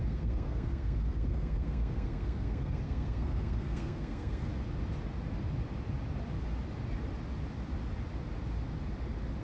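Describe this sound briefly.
Siemens Combino low-floor tram heard from inside the passenger compartment, running steadily with a low rumble from wheels and running gear.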